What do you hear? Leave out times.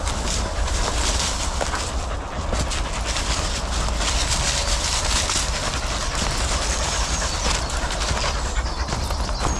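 Dog panting steadily, with the walker's footsteps on a dirt path.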